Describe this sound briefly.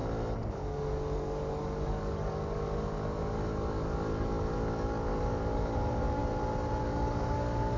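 Suzuki V-Strom 650's V-twin engine pulling under moderate acceleration while riding.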